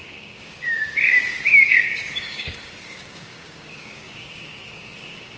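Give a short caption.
Birds chirping.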